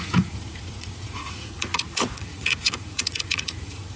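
Scattered light clicks, a dozen or so at irregular spacing, over a faint low hum, as the battery is hooked up to a Maserati Levante that has stood without power and its electrics start clicking.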